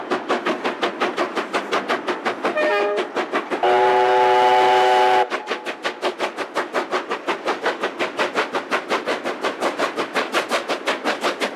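Steam locomotives working hard up a steep grade with a heavy freight train: rapid, even exhaust beats, about six a second. The whistle gives a short toot about two and a half seconds in, then a loud chime blast of about a second and a half starting about three and a half seconds in, after which the exhaust beats continue.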